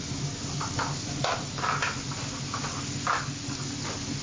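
Curry pans sizzling over high gas flames, with a steady low roar under them. Several short sizzles and clinks come as the chef works the pans and pours liquid into a pan of tomato sauce.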